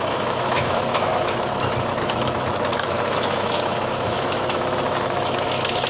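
John Deere 5520 tractor's diesel engine running steadily as it moves slowly through brush, with scattered light clicks and snaps over the top.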